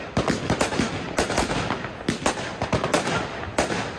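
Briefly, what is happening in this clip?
Pyro Specials 'Kiss from Hell' consumer fireworks battery firing.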